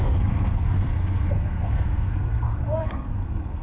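Low rumble of a passed Amtrak passenger train, fading steadily as it draws away.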